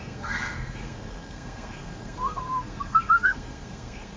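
A caged Irani jal songbird gives a short whistled phrase about two seconds in: a few notes that step upward in pitch, ending in three quick, louder whistles.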